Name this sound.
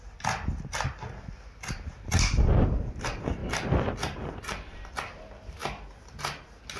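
scissors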